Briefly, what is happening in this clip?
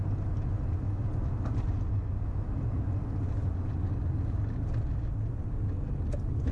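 Steady low road and engine rumble heard inside a moving van's cabin.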